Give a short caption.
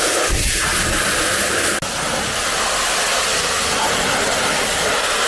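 Pressure-washer water jet hissing steadily as it sprays onto a car's body panels.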